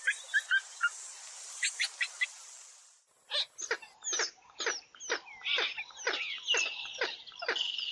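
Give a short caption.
Swamphen calls.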